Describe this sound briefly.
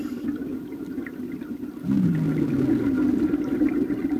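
Scuba diver's own regulator breathing underwater.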